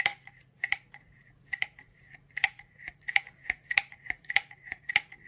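Hydraulic hand riveter being pumped one-handed to set a 3/16 in. aluminium pop rivet: a run of short metallic clicks, about two or three a second, one with each squeeze of the handles.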